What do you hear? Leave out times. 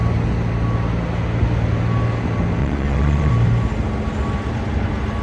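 Diesel semi-truck engines running as the tractors maneuver past, a steady low drone whose pitch shifts up and down as they move.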